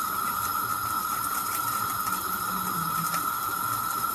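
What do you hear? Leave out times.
Steady low hiss of a frying pan cooking on a lit gas burner, with a faint steady high-pitched tone running under it.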